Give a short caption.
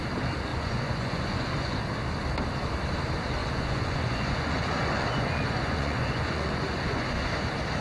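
Steady wind noise on the microphone.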